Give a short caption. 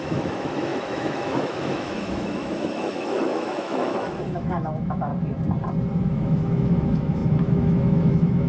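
Hissing road-vehicle cabin noise with faint voices.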